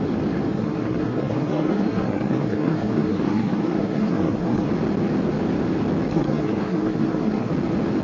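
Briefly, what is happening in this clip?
Cabin noise of a Boeing 737-800 rolling down a wet runway after landing: a steady, loud rumble of its CFM56-7B engines and wheels, heard through the fuselage.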